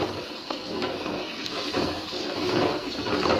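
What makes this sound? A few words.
cooking pot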